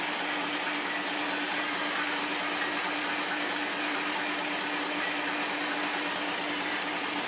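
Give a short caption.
Double-twist chocolate-ball wrapping machine running at production speed, about 320 pieces a minute: a steady, dense mechanical noise and hiss with a constant hum underneath.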